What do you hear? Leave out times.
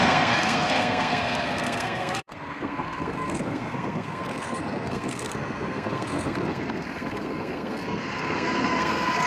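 Turbofan engines of a twin-engine widebody jet airliner at takeoff power.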